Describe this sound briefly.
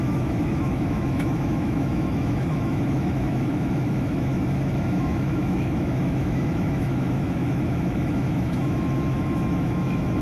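Steady cabin drone inside a Boeing 787-8 airliner on descent: engine and airflow noise with a deep rumble underneath.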